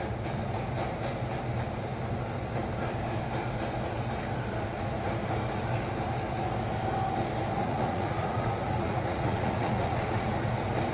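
JR East E231-series electric train running across a railway bridge, heard from afar as a steady low rumble of wheels on rails. A steady high hiss of insects sits over it.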